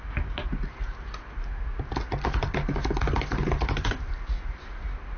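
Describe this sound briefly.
Typing on a computer keyboard.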